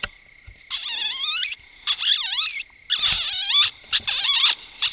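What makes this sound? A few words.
predator call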